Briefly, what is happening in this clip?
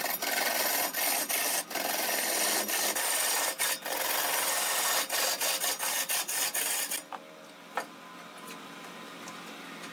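Turning tool cutting into a large log spinning on a wood lathe: a loud, continuous rough scraping, broken by rapid irregular ticks as the edge meets the uneven wood.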